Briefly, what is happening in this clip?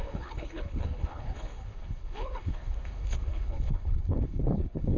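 Many women's voices chattering and calling out at once as a crowd walks together.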